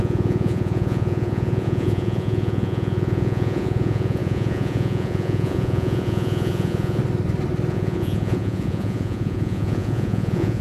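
A vehicle's engine runs with a steady drone while driving, amid road traffic that includes motorcycles.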